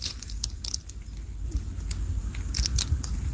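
Chipmunk gnawing a peanut held in its paws: faint, irregular crunching clicks, over a steady low rumble.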